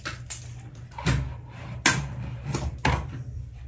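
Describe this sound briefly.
Hands handling and peeling small plastic packaging: scattered light clicks and taps, about eight at irregular intervals.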